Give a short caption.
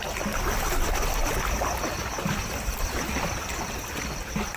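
Lake water lapping and splashing against the rocky shore, an irregular run of small slaps and trickles with a few low thumps.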